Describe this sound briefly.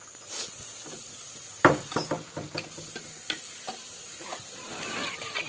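Metal spatula stirring and scraping in an iron kadai over a wood fire, with scattered clinks against the pan and a light sizzle.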